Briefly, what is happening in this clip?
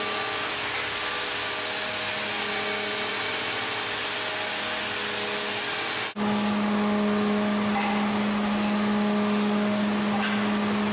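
Workshop machinery running steadily: a loud motor drone at one held pitch over a rushing, hissing air noise.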